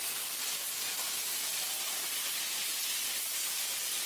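Boneless chicken thigh skewers sizzling steadily on a hot flat-top teppanyaki griddle.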